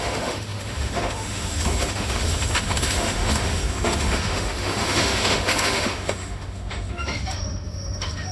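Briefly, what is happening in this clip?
Komatsu 200 excavator at work on demolition debris.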